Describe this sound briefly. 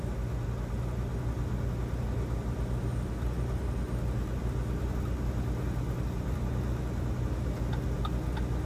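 Semi-truck cab interior at highway speed: a steady, loud drone of the diesel engine and road noise.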